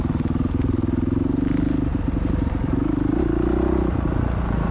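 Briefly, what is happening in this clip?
Motocross bike engine running under load as it is ridden, its note rising and falling over and over as the throttle opens and closes.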